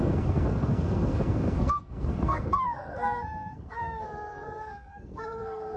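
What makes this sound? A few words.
hound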